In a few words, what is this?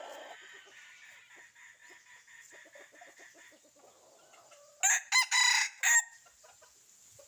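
rooster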